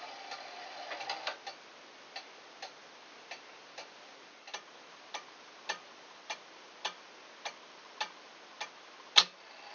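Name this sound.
clock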